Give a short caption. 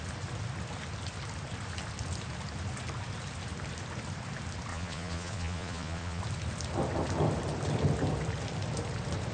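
Steady rain falling on forest foliage, with scattered drop ticks over a low rumble.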